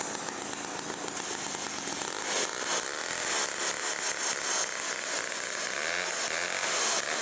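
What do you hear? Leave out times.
JOBU Junior Super chainsaw's 93 cc two-stroke engine running, its speed rising and falling with the throttle.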